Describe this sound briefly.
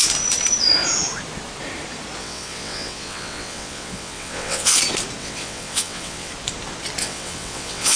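Metal climbing gear clinking: carabiners and quickdraws on a harness rattling in light, scattered jingles as a lead climber moves and clips the rope.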